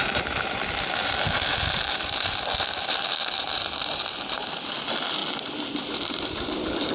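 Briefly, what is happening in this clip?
Live-steam Roundhouse Darjeeling Garratt model locomotive and its carriages running on garden-railway track: a steady rattle of small wheels with many light clicks over the rail joints, and a hiss of steam.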